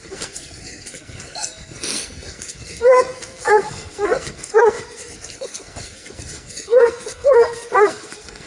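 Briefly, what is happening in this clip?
Spanish hound (sabueso español) giving tongue in short, high-pitched barks while tracking a wild boar's scent.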